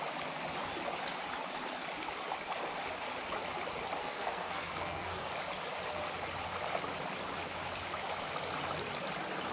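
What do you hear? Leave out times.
Steady high-pitched insect chorus.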